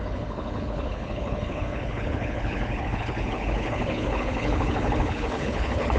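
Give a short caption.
Diesel engine of a Scania P 420 8x4 truck running steadily while its Hiab 16TM loader crane boom is worked.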